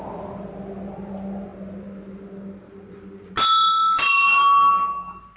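Metal temple bell struck twice, about half a second apart, each strike ringing on with several clear tones that fade over a second or so. Before the strikes there is a steady low hum.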